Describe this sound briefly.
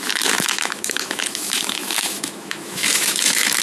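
Clear plastic packaging of squishy toys crinkling as it is handled, in irregular bursts with short pauses between them.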